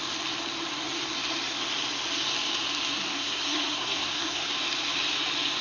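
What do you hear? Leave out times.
Steady hiss of an electric hot pot and grill combo cooking: broth boiling in the pot and beef sizzling on the grill plate above it.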